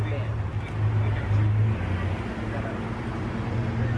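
A motor vehicle engine running steadily with a low hum, a little louder for a moment about one and a half seconds in.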